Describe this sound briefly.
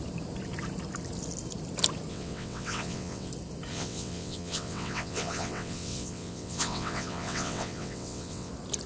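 A canoe being paddled on calm water: paddle strokes through the water with many scattered, sharp little clicks and knocks at irregular moments, over a steady low hum.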